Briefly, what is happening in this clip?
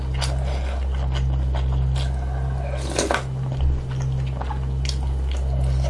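Close-miked chewing of chewy rice cakes and ramen noodles in spicy sauce.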